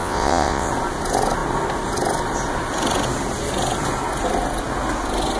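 A cat purring: a faint, steady purr that swells softly with each breath.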